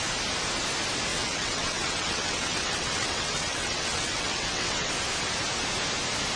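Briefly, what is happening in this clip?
Loud, steady static hiss with no change and no other sound standing out.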